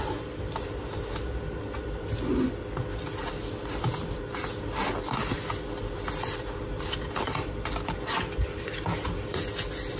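Cardboard food tray and its paper sleeve being handled and pulled apart by hand: rustling and crinkling with a series of sharp crackles and taps, most of them in the second half.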